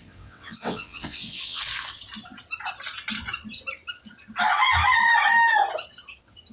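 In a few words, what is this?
rooster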